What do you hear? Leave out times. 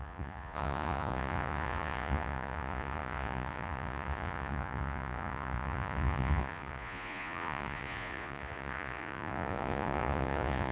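Electric passenger trains passing along the tracks.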